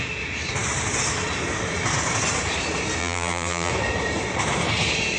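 A freight train of tank cars and covered hoppers rolling steadily past close by: wheels rumbling and clattering on the rails, with a thin, steady, high wheel squeal over it.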